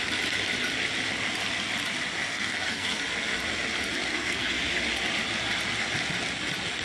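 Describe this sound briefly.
N gauge model train running along the track, picked up on board: a steady whirring of the small motor and gearing, with a couple of sharp clicks.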